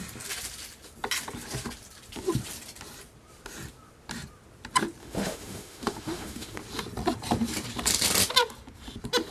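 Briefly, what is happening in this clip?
Handling noise from cotton-gloved hands moving the jointed limbs of an antique Gans & Seyfarth bébé doll. Irregular small knocks and rubbing come throughout.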